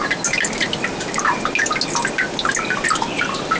Lithuania, Jasonys, the last melting ice - the last melting ice
the last melting ice on the frozen streamlet